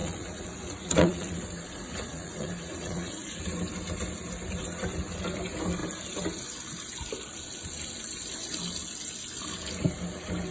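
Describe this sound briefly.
Kitchen tap running into a stainless steel sink, the stream splashing steadily over the fish and hands in the basin.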